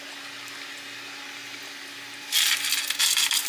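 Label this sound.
utensils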